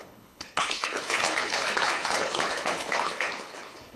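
Audience applauding: the clapping starts suddenly about a second in, stays loud, and fades away near the end.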